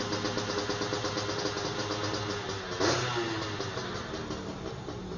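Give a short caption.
Yamaha F1ZR's two-stroke single-cylinder engine running on the stand through an aftermarket 'udang' (lobster) exhaust, with the throttle blipped several times. Each rev rises sharply and falls back.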